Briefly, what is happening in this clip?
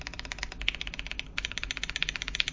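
Bubble75 prototype mechanical keyboard with Pinoko switches, GMK keycaps and EVA foam dampening, being typed on: fast runs of keystrokes with short pauses.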